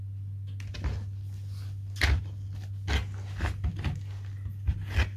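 Teething rough collie puppy gnawing on a hide bone: irregular crunching clicks that start about a second in.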